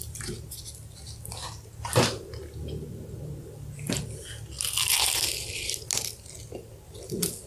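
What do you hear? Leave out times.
Bites into a flaky-crusted Portuguese egg tart and chewing: scattered crisp crunches of the pastry among softer chewing.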